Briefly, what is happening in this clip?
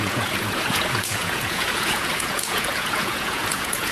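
Rain or sleet falling on the car's roof and windscreen, heard from inside the cabin: a steady hiss with many irregular sharp ticks of single drops.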